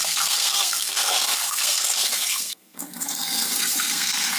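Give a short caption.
Kitchen tap running into a stainless steel bowl of horse gram as the grain is rinsed by hand, with rinse water poured off into a steel sink.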